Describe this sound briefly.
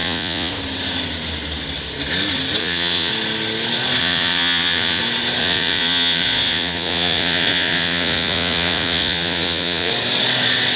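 Yamaha Nytro snowmobile's four-stroke triple engine running under way, its pitch rising and falling again and again as the throttle is opened and eased, over a steady rushing noise.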